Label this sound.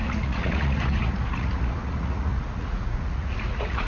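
water splashing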